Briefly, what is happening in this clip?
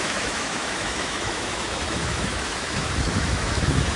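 Steady rushing and hiss of a mountain stream's water spilling over rocks below a small waterfall.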